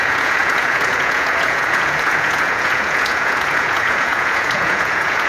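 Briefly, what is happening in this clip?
Audience applauding: a large crowd of seated people clapping steadily.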